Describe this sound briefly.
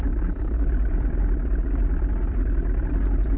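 Tiller-steered outboard motor running steadily with the boat under way, mixed with a heavy rumble of wind on the microphone.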